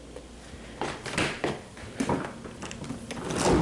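Stainless-steel refrigerator being handled: a few knocks and clicks from the door and shelves, then the bottom freezer drawer sliding open near the end.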